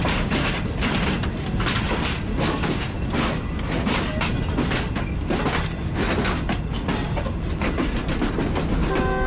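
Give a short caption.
Passenger train running, its wheels clattering over rail joints and points in a busy run of clicks.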